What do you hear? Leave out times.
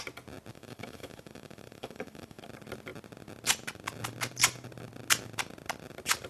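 Two budgerigars' claws and beaks tapping on a wooden tabletop.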